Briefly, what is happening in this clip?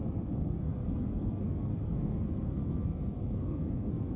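Cabin noise inside a British Airways Airbus A319 climbing out after takeoff: the jet engines and the rush of air over the fuselage make a steady low rumble with no breaks, heard from a window seat over the wing.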